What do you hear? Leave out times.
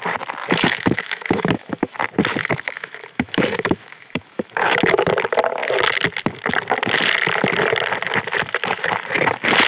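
Gravel and small rocks clattering against the steel nozzle of a Model 625 HD P hand suction dredge as they are sucked in, heard underwater: a dense, continuous rattle of small impacts.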